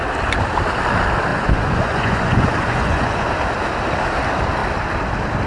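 Sea waves washing against the shore in a steady rush, with wind buffeting the microphone.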